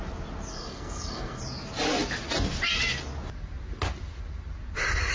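Cats and kittens: three brief falling high squeaks near the start, then louder stretches of noise and one sharp knock about three and a half seconds in.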